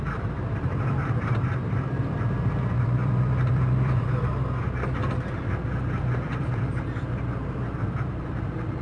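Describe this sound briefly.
Engine drone and road noise heard from inside a moving vehicle: a steady low hum with a rushing haze above it that swells and eases a little as it drives along.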